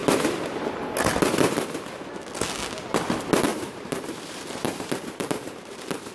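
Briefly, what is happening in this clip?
Fireworks display.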